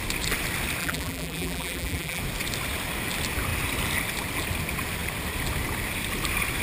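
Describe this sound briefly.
Sea kayak being paddled through choppy sea water: a steady wash and splash of water around the hull, with wind buffeting the microphone.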